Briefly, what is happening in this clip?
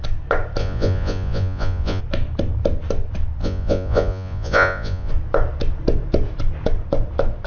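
Pestle pounding curry paste in a mortar.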